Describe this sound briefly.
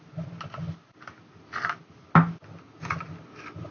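Irregular clicks and clacks of hard plastic as a handheld RC transmitter is taken apart by hand: battery covers pried off, batteries pulled out and a plug-in module adapter unplugged.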